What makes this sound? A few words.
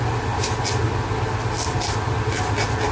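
felting needle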